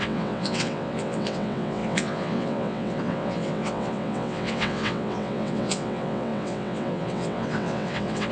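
Irregular small crinkles and sharp ticks of tape being handled and wrapped around a pinball coil, over a steady low hum.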